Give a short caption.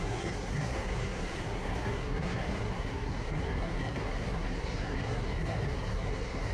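Electric train running past the platform, wheels rumbling and clattering on the rails.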